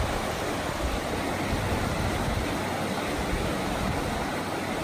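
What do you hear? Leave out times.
River water rushing over rocks and rapids, a steady, even hiss. A few brief low bumps of wind on the microphone break through now and then.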